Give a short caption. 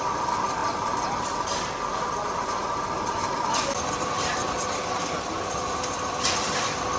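Vintage British vertical lathe turning a steel cylinder, its single-point tool cutting the outer diameter.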